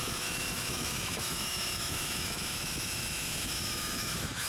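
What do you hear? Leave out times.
Electric motor and propeller of a model Super Cub airplane running flat out with a steady high-pitched whine. The propeller blast buffets the microphone with a low rumble that comes and goes in long stretches.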